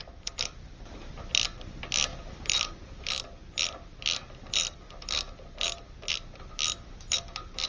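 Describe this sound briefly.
3/8-drive ratchet clicking on each back-stroke as it turns a 9/16 socket on a long extension, backing out a bench grinder's mounting bolt.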